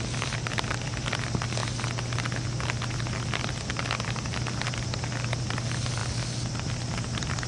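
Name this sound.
ambient noise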